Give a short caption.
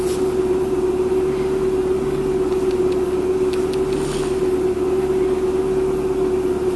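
Renault Clio 3 petrol-or-diesel engine idling steadily while still cold after a −9 °C cold start, heard from inside the cabin as an even hum.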